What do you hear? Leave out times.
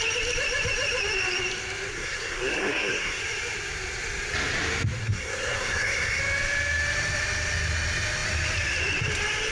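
Go-kart heard from on board while racing, its drive whine rising and falling with speed through the corners, with a few sharp knocks along the way.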